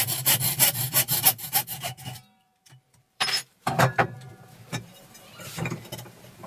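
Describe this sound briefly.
Hand hacksaw cutting square metal tubing clamped in a vise: rapid back-and-forth strokes in several runs with short breaks.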